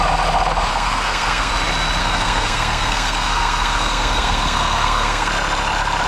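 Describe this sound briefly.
Porter-Cable Tiger Saw reciprocating saw with a Diablo automobile-dismantling blade cutting through the steel shell of a water heater tank.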